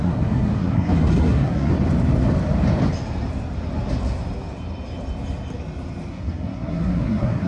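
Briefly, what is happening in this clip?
Washington Metro railcar running on the rails, heard from inside the front of the car as it rolls into a station.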